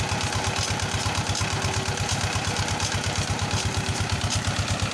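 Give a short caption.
Small single-cylinder diesel engine driving a tubewell pump, running steadily with an even, rapid beat, while water gushes from the outlet pipe into the brick tank.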